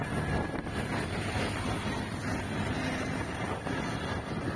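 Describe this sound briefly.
Steady traffic and road noise while moving along a city road, with wind rushing over the microphone.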